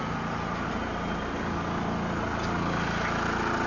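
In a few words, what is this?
engine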